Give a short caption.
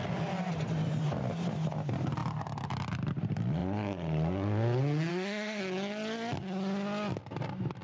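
Ford Puma Rally1 rally car's turbocharged 1.6-litre four-cylinder engine revving hard under full throttle. Its pitch climbs through the gears and drops at each upshift, in three separate pulls.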